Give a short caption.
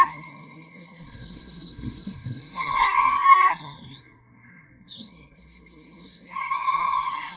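Pigeon flyers calling their flock.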